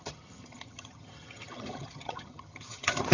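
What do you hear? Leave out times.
Water trickling with small clicks and knocks of a catch being handled on a boat deck.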